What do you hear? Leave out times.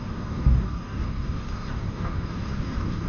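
Boat's outboard motor running steadily at low trolling speed.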